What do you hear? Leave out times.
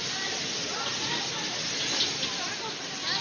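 Several men's voices calling and chattering over a loud, steady hiss.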